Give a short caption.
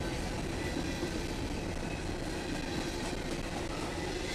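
A freight train of covered hopper cars rolling past: a loud, steady rumble and rattle of steel wheels on the rails.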